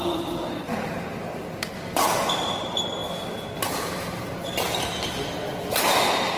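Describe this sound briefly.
Badminton rackets striking a shuttlecock back and forth in a rally, several sharp echoing hits, with short high squeaks of court shoes between the strokes.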